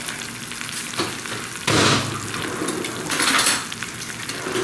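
A single sharp clack about two seconds in, over a steady hiss, with lighter handling noise a little later: kitchen handling sounds.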